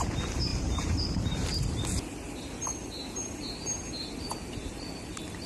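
A run of short, thin, high-pitched calls, about two or three a second, with a few faint clicks. A low rumble underneath stops about two seconds in.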